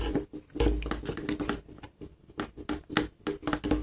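Steel spoon stirring a gritty mix of sugar, shampoo and water in a plastic bowl: quick, irregular scrapes and light clicks of the spoon against the bowl.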